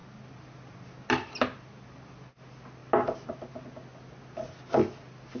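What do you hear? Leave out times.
Plastic toy cookware clattering: a plastic ladle and spoon knocking against a plastic saucepan and the tabletop in scattered sharp clicks.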